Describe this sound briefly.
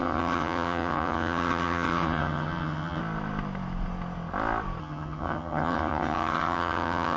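Yamaha motocross bike's engine being ridden hard, revs climbing and dropping again and again with throttle and gear changes.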